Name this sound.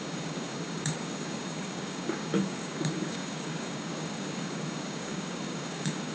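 knife blade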